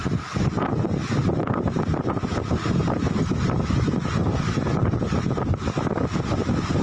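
Heavy rain pouring in strong wind, with gusts buffeting the microphone in a loud, steady rush.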